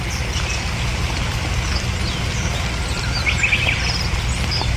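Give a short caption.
Outdoor nature ambience: a steady low rumble under an even hiss, with scattered short high chirps.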